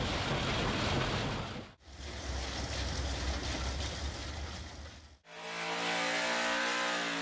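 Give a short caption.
Antique rock crusher running: a steady clatter of machinery.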